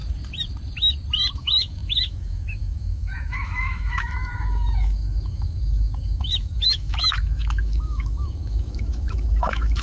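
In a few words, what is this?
duckling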